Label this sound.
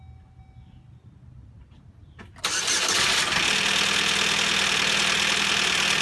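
car engine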